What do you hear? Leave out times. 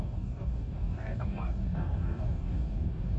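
Steady low rumble of a car's engine and tyres on wet pavement, heard from inside the cabin while driving, with soft speech over it.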